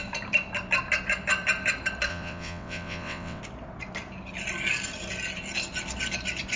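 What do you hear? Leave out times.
Metal fork whisking eggs and milk on a ceramic plate.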